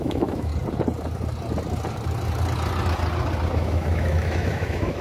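Steady low hum of a tourist road train's engine, heard from its open-sided passenger carriage, over a haze of travel and wind noise.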